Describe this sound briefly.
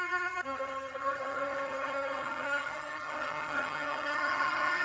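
Gyaling, Tibetan double-reed shawms, played together in long held notes.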